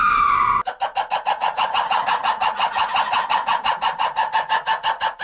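Lemur calling: one drawn-out cry falling in pitch, then a fast, even run of short calls at about seven a second that stops abruptly near the end.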